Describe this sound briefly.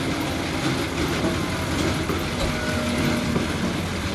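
A John Deere tractor running with a large square baler and wrapper in tow, giving a steady, dense mechanical noise.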